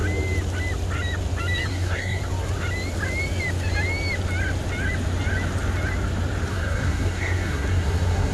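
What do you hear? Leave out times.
A large flock of waterbirds on the lake ice calling over one another in short, arched cries.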